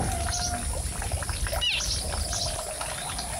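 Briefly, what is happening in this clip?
A few sharp, sweeping chirps from a spiny babbler fledgling.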